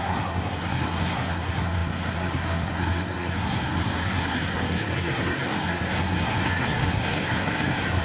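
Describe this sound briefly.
Diesel-hauled freight train passing close by, the locomotive's engine running with a steady low hum over the rolling noise of the train.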